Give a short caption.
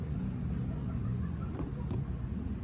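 Motor traffic passing close by: a steady engine rumble.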